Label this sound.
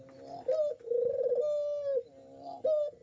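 dove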